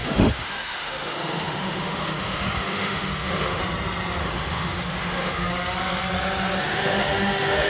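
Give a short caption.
Multirotor drones hovering at close range.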